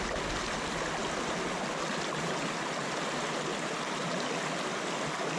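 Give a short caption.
Shallow mountain river running over stones and gravel: a steady wash of flowing water.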